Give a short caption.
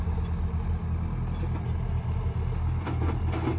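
Diesel engines of two Tata Hitachi hydraulic excavators running steadily under work.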